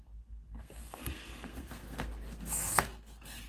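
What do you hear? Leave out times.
Cardboard shipping box being opened and handled: soft scraping and rustling of cardboard, with a few light knocks as a boxed toy is lifted out.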